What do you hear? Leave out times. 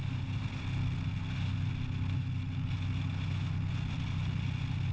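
Kawasaki ER-6n's parallel-twin engine running at a steady cruise under way, over wind noise.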